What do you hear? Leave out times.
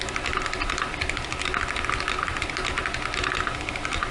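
Continuous fast typing on a KBD67 Mkii 65% mechanical keyboard with lubed Gateron Yellow linear switches, a brass plate and PBT keycaps: a dense run of keystroke clacks.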